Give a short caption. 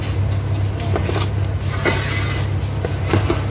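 Parchment paper crinkling and rustling as a baked loaf is lifted by its paper lining out of a loaf pan and set into a ceramic dish, with a couple of sharper knocks. A steady low hum runs underneath.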